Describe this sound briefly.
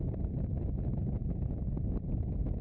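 Indian cruiser motorcycle's V-twin engine running at a steady cruising speed, mixed with heavy wind rumble on the rider-mounted microphone.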